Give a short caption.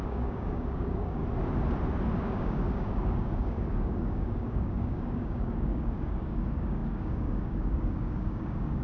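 Steady low rumble of distant city road traffic, swelling and easing a few times.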